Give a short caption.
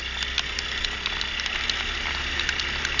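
Go-kart with a swapped-in Honda GX200 single-cylinder engine driving, with heavy wind buffeting on the microphone and frequent clicks and knocks.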